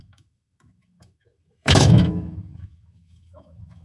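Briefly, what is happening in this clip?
Wooden cabinet doors and their latches being handled, opened and shut, giving bursts of thunks, knocks and clicks with short silences between.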